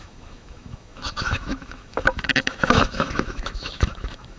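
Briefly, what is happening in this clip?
Indistinct, muffled voice heard in several irregular bursts with pauses between.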